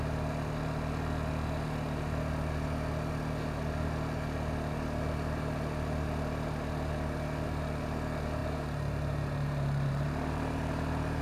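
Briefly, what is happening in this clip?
K-Lion Commander 200 ATV engine running at a steady cruising speed.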